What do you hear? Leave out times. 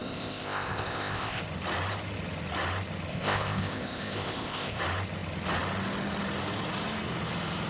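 Heavy truck engine running steadily with a low hum.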